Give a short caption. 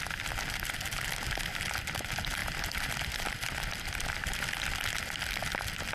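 Skis running through deep powder snow, a continuous hiss and crackle of spraying snow, with low wind rumble on the camera microphone.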